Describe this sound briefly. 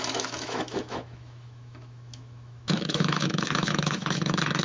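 Spring door stoppers twanging and rattling in rapid clatters as puppies paw and bite at them.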